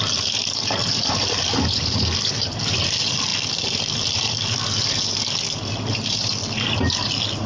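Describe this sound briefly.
Kitchen tap running onto soaked split chickpeas (chana dal) in a stainless-steel colander in a sink, a hand swishing the lentils through the water with small clatters against the steel.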